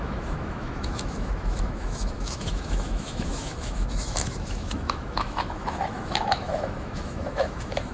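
Nitrile-gloved hands working grease onto the steel screw of a small screw jack: light clicks and short squeaky rubs of glove on greasy metal, scattered at first and more frequent after about four seconds, over a steady low hiss.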